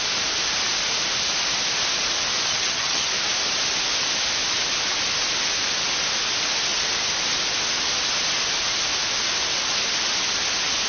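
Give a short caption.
Loud, steady static hiss like white noise, even across all pitches and strongest in the highs, with nothing else heard through it.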